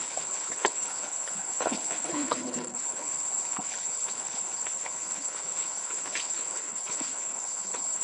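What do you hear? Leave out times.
Steady high-pitched insect drone, with scattered faint ticks and rustles.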